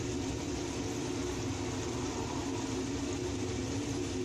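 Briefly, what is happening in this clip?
Unniyappam batter balls frying in oil in an unniyappam pan: a steady sizzle of bubbling oil, with a steady low hum underneath.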